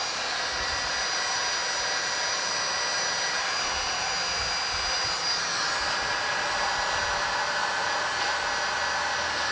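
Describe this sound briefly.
Electric heat gun running steadily on its medium setting, blowing hot air onto heat-shrink tubing, with a faint high whine in the fan noise.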